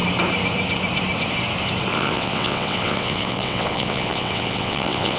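Steady evening chorus of crickets and other insects, a continuous high chirring.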